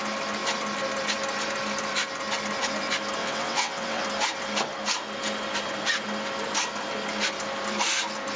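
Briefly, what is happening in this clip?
Flying probe PCB tester running: its motors hum and whine steadily while the probe heads move fast over the board, with rapid, irregular clicks and taps as they shuttle and touch down.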